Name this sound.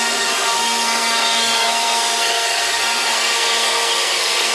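chainsaw sawmill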